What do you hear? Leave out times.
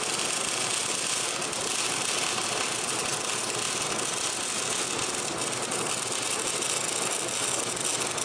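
MIG welder arc running on a steel frame.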